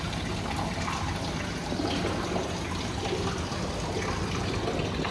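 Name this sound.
running water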